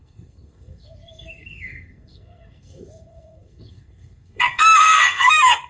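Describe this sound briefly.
Bantam chickens clucking and calling in their pen.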